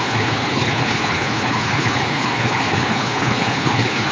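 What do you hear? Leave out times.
Steady rush of air streaming over a glider's canopy, heard from inside the cockpit.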